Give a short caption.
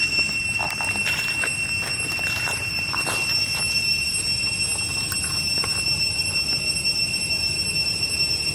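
Steady high-pitched insect drone.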